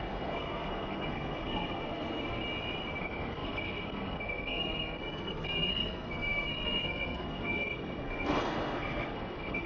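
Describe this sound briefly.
Busy railway station ambience.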